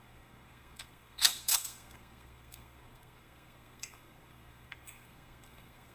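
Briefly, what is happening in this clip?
Mukbang eating sounds: scattered faint wet clicks of chewing and of fingers working rice and stewed fish on a plate.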